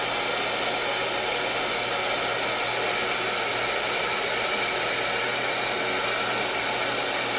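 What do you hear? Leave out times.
Handheld hair dryer blowing at the roots of hair rolled on a round brush.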